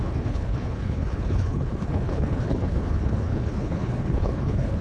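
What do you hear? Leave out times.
Vehicle driving steadily along a gravel road: a continuous low rumble of tyres on gravel mixed with wind noise on the microphone.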